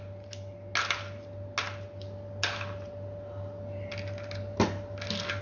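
Scattered knocks and clinks of kitchen things being handled on a counter, about seven separate hits, over a steady low appliance hum.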